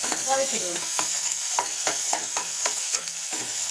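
Crushed shallots and garlic sizzling in hot coconut oil in a kadai, with a spatula scraping and tapping the pan about three times a second as they are stirred.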